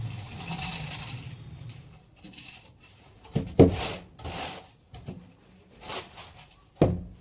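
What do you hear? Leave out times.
Aluminium straightedge dragged back and forth across a bed of sand-cement mortar to level it for floor tiles.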